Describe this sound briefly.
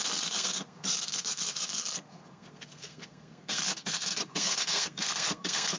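Electric arc welding on steel tubing.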